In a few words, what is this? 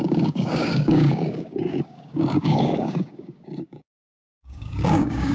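tiger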